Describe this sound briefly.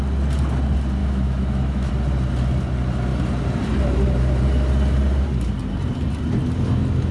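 Jeepney engine running heard from inside the cab, its note shifting up and down as the vehicle accelerates and eases off in traffic.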